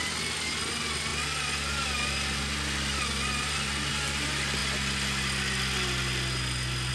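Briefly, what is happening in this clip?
Off-road 4x4's engine running steadily under load.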